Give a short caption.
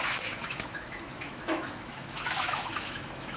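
Rice being washed by hand in a large metal basin of water.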